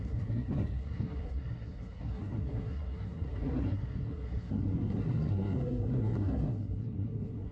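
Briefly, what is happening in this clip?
Moving train heard from inside the carriage: a loud, steady low rumble of wheels on the rails that swells and eases.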